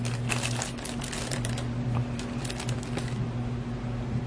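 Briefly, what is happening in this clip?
Paper wrapper crinkling and rustling in repeated handfuls as a fried chicken sandwich is unwrapped and handled, over a steady low hum.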